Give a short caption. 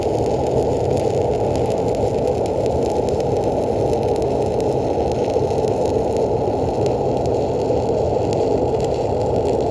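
Stick (SMAW) welding arc burning steadily as the electrode runs an overhead fill-pass bead: a continuous, dull crackling hiss with no breaks.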